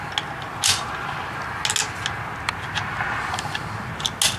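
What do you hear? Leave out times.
Brass 7.5×54mm French rifle cartridges being handled, giving many light metallic clicks and clinks at irregular intervals.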